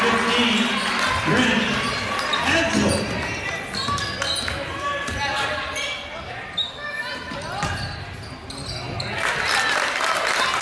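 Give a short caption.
Basketball game sounds echoing in a large gym: a ball bouncing on the hardwood court, with indistinct shouting and chatter from players, coaches and spectators.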